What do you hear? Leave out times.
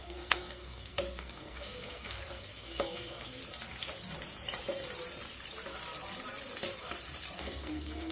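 Small whole fish frying in hot oil in a non-stick pan, a steady sizzle, with scattered clicks and scrapes of a spatula against the pan.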